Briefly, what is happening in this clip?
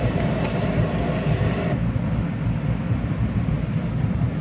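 Ignition key turned on a 2018 Honda CBR1000RR SP: two clicks.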